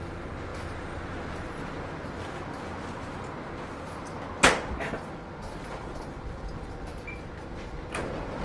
a courier loading parcels into InPost pickup compartments. he's working in a hurry. you can hear him slamming the doors of the compartments. traffic and people leaving the store as well as purchasing fruit on the stand nearby. (roland r-08)